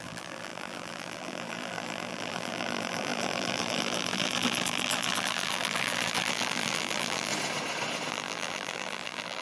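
1904 Cadillac's single-cylinder engine running with an even beat of firing strokes as the car drives up and past, getting louder to a peak about halfway through and then fading as it drives away.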